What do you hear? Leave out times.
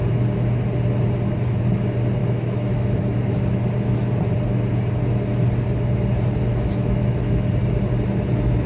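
Steady low mechanical hum of a running appliance, unchanging throughout, with a few faint ticks.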